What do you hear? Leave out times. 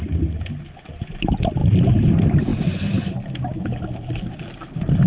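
A diver's breathing heard underwater.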